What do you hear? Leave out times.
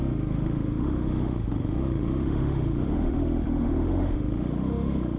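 Enduro motorcycle engine running under changing throttle on a rocky forest trail, with short knocks from the bike over rocks and roots.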